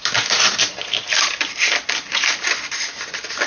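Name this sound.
plastic packaging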